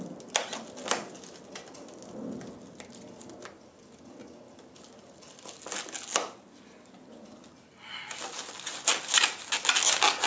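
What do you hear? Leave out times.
Plastic packing and bubble wrap rustling and crinkling as they are cut and pulled loose from a 3D printer, with scattered clicks and knocks.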